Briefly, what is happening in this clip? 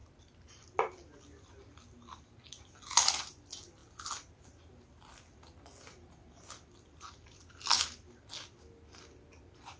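Chewing and crunching of krupuk crackers and fried noodles, with sharp clicks of a spoon and fork on a plate.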